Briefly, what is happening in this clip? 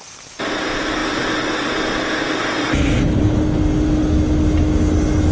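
Homemade turbocharger furnace running with a steady rushing hiss of air and steam.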